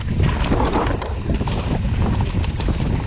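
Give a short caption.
Wind buffeting the microphone over the rumble of mountain bike tyres rolling on a dirt trail, with occasional knocks and rattles from the bike over bumps.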